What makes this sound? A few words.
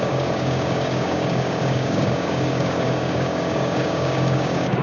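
outboard motor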